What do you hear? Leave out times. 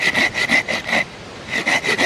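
A hand saw cutting through a bark-covered log, in quick back-and-forth strokes.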